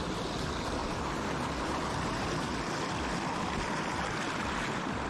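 Small mountain stream flowing over rocks, a steady rush of water.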